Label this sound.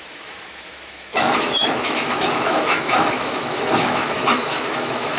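wire straightener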